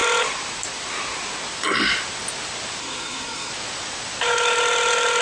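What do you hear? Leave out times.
Telephone ringback tone heard through a mobile phone's speakerphone.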